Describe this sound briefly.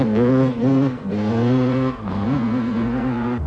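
Yamaha off-road racing motorcycle engine revving up and falling back again and again as it is ridden hard through a river crossing and up a rough bank, with water splashing.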